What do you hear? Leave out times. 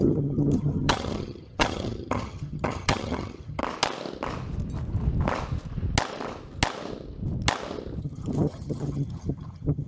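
Semi-automatic pistol firing many sharp shots in quick succession, often as pairs close together, as targets are engaged, with a low rumble between the shots.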